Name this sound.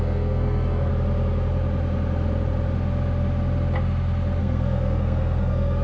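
excavator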